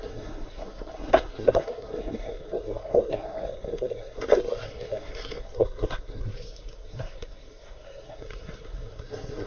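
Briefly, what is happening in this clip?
Underwater water movement and gurgling as a spearfisher swims, with many scattered small clicks.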